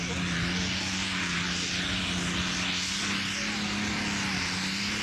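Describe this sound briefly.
Modified Ford diesel pulling tractor running flat out under full load as it drags the brake sled: a loud, steady engine drone holding one pitch, with a dense hiss of noise above it.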